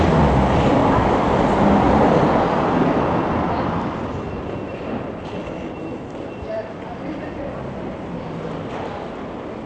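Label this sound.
station ambience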